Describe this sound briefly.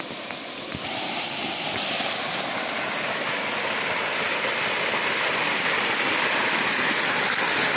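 Heavy stream of water gushing from the discharge pipe of a 15 HP solar submersible pump and splashing onto the ground. It is a steady rush that grows louder throughout.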